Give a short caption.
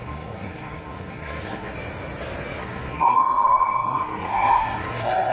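Common potoo singing: a mournful series of four whistled notes, each lower than the one before.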